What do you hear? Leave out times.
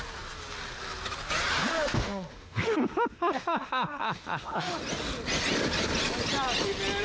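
Large 8S electric RC monster truck running on grass.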